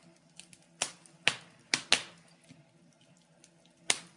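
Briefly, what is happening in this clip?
Wood fire crackling and popping in a wood-burning stove.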